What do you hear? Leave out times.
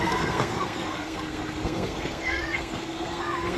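Electric drive motors and gearboxes of a Power Wheels Jeep, run on a 20-volt battery, whining at a steady pitch as the plastic wheels roll over dry grass.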